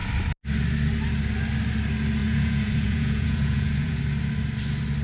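Farm tractor engine running at a steady speed as it pulls a loaded hay wagon past. The sound drops out for an instant about half a second in.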